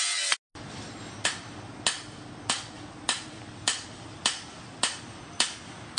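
Hand hammer striking hot steel on an anvil while forging a sword blade: a steady run of sharp metallic blows, about three every two seconds. The sound drops out briefly under a second in, then the blows continue.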